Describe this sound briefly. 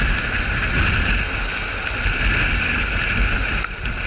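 Helicopter hovering overhead: a steady turbine whine and rotor noise, with the rotor downwash buffeting the microphone in a low, fluttering rumble.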